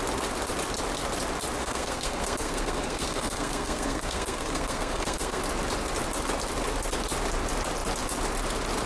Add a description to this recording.
Rain recorded on porch, house in old growth forest.